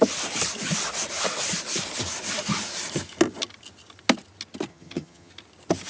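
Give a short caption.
A duster cloth rubbing and swishing over a car's steering wheel and dashboard plastic, with scattered clicks and knocks of handling.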